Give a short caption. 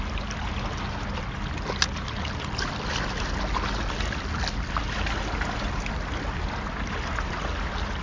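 Small sea waves sloshing and splashing against shoreline rocks: a steady wash of water with a low rumble underneath.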